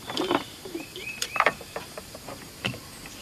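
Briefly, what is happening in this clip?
Clicks and knocks of plastic caps and a fuel can being handled against a chainsaw during refuelling, with a couple of short rattles from caps being unscrewed.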